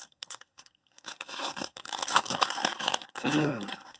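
Wrapper of a 2003-04 Topps Traded & Rookies hockey card pack being torn open and crinkled by hand. A few scattered crackles come first, then a long stretch of crinkling starting about a second in.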